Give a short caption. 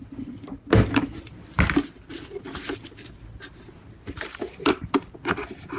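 Hard plastic parts of a Dyson DC41's bin and cyclone assembly being handled and worked apart, giving scattered clicks, scrapes and rattles. There are three sharp knocks or snaps.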